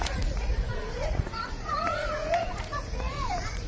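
Children's and other people's voices in the background, high and gliding in pitch, with a few light clicks.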